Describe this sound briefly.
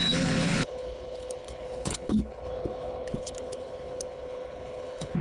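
Small quadcopter drone's propellers whining.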